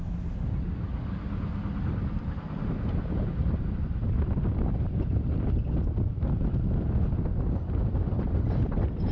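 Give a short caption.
Car driving slowly across a wooden-plank suspension bridge deck, its tyres rumbling and clattering over the loose boards, with the engine running beneath.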